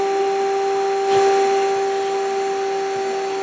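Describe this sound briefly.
A steady electrical hum.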